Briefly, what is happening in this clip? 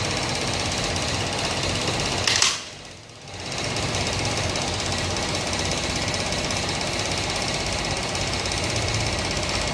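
Small pump on a fuel-filter test rig running steadily, drawing coffee-stained water through the filter.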